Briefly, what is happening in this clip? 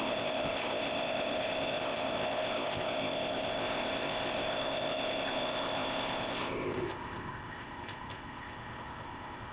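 Core drill grinding machine running with a loud, steady whine.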